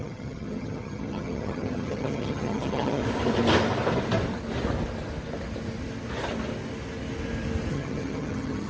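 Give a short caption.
Hidromek tracked excavator's diesel engine running steadily under load.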